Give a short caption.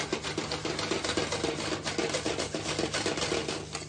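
Prawns and vegetables sizzling in a hot wok with dark soy sauce, a metal spoon stirring and scraping against the pan.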